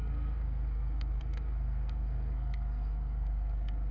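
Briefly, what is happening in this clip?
Motorcycle engine running at a steady road speed, under heavy wind rumble on the microphone.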